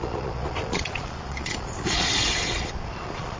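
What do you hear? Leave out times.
Small die-cast toy car spinning and rolling on a hard tabletop.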